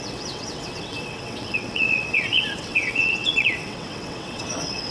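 A songbird sings a short phrase of quick chirping notes that glide up and down, from just under two seconds in to nearly four. Under it, faint steady outdoor ambience with thin, high chirping.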